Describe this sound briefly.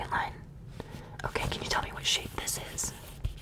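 A woman whispering softly and close to the microphone, with short pauses between phrases.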